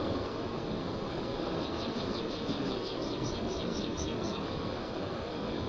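A small songbird sings a quick series of about fifteen high, downward-slurred notes over steady outdoor background noise, with a brief faint click just at the start.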